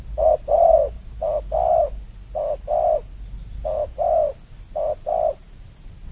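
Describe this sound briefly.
Spotted doves cooing over and over: short, hoarse, arched coos in quick groups of two to four notes, one phrase after another.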